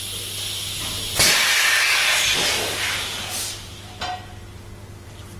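Compressed air hissing steadily from the Avdel 73200 installation tool and its air line. About one and a half seconds in, a sudden loud burst of escaping air fades away over two seconds or so as the air line is disconnected with the tool held in its triggered, down position. A small click follows near the end.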